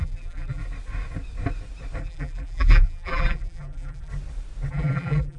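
A tree climber breathing hard while hanging on a rope, in irregular short puffs over a steady low rumble on the microphone; two loud breaths come about two and a half seconds in and another near the end.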